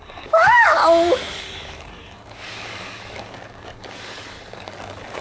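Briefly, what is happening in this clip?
Long breaths blown into a plastic bag through its mouth, one after another, inflating it so that it lifts a book lying on top.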